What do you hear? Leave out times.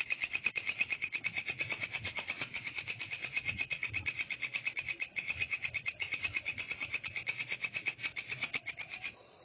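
Walang kecek katydid (green bush cricket) calling: a fast, steady train of shrill dry ticks.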